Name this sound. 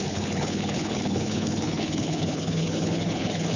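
drag car engine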